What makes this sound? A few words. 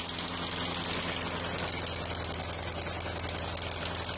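lawn mower engine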